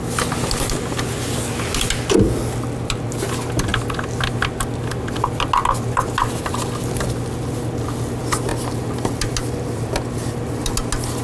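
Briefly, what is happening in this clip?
Ratcheting torque wrench snugging bolts to 5 foot-pounds in a first tightening pass: scattered metallic ratchet clicks and short bursts of clicking at irregular intervals.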